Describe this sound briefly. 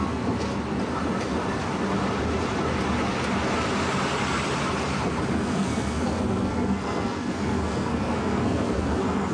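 Horse tram's wheels running along street tram rails: a steady rumble and clatter.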